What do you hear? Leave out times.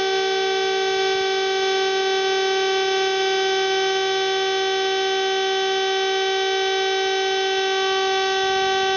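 Electric rotary sirens sounding the steady all-clear (Entwarnung) tone.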